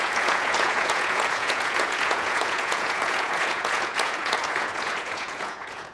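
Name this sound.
applause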